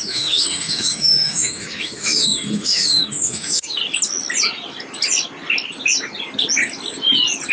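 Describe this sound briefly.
A flock of house sparrows chirping continuously, with many short high chirps overlapping one another.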